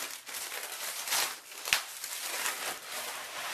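Clear plastic shrink-wrap being torn and peeled off a cardboard product box: steady crinkling with a few sharp crackles.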